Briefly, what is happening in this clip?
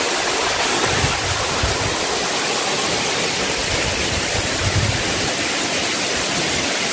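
A tall waterfall pouring into a pool, a steady rush of falling water.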